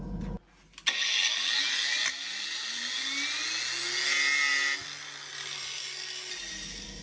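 A small electric motor whirring, its pitch rising over a few seconds, with a scratchy hiss that drops in level about five seconds in and fades out near the end.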